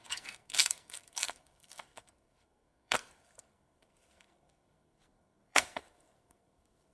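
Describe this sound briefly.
Small folding shovel scraping and digging through dry pine-needle litter into sandy clay soil: a run of irregular scrapes and crunches.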